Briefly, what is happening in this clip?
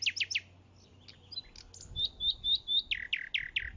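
Thrush nightingale singing.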